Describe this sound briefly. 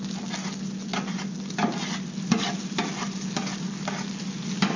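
Chorizo sizzling on a Blackstone flat-top griddle while a metal spatula scrapes and chops against the griddle top in quick, repeated strokes.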